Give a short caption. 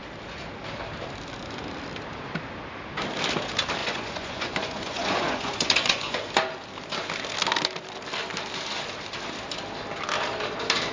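Spiked compaction drum of a Bergmann RPM 7700 Roll-Packer crushing and splintering mixed waste such as wooden boards in an open container.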